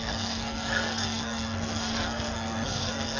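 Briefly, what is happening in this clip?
Spinning reel working against a hooked striped bass, the line under tension, over a steady hiss.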